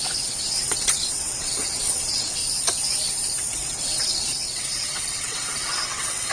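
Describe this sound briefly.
Insects chirring steadily at a high pitch.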